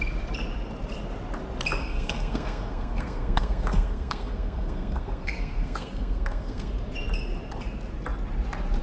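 Table tennis ball in a long rally, struck by the rackets and bouncing on the table: a string of sharp clicks, many with a short high ping, each about half a second to a second apart.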